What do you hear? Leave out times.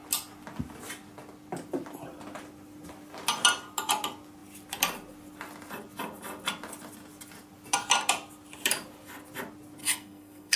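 Scattered light metal clinks and clicks as a sharpened end mill is handled in its collet fixture and taken out, with a faint steady hum underneath.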